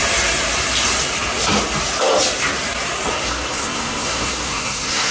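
Water spraying from a handheld shower head onto a glass shower screen, a steady hiss. About one and a half seconds in come two knocks, half a second apart, the second louder.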